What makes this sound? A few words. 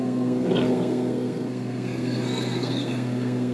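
ambience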